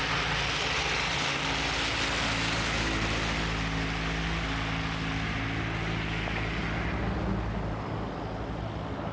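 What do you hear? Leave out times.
A USPS mail delivery truck driving past on a slushy street.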